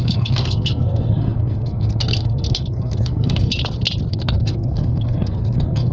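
Dry red sand-cement slab being crumbled by hand, crunching and crackling in short clusters as crumbs and grit fall and tick onto a stainless steel bowl. A steady low hum runs underneath.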